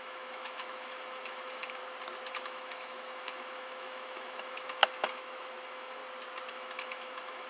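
Computer mouse clicking quietly: scattered faint ticks and two sharper clicks in quick succession about five seconds in, over a steady hum.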